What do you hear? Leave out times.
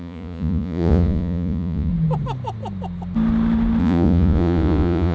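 Straight-piped Lamborghini Aventador V12 engine running loud.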